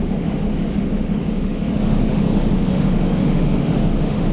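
Large car ferry under way, a steady low rumble from the ship.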